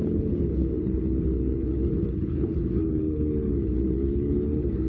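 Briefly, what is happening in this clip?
Motorcycle engine running on the move, a loud steady drone whose pitch dips and climbs back a few times as the throttle is eased and reopened.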